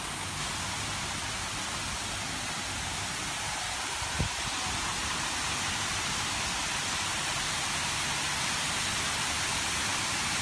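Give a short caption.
Rows of small fountain jets splashing into a shallow pool, a steady rushing spatter throughout, with one brief knock late on.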